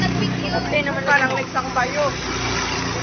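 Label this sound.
vehicle engine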